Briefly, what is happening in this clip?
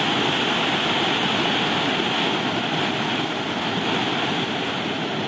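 White-water rapids of a mountain river rushing over boulders.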